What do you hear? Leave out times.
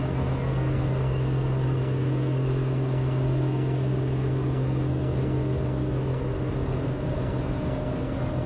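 Claas Mega Dominator 204 combine harvester running steadily under load while threshing barley: a deep, even engine hum under the dense rushing clatter of the threshing and straw-handling machinery.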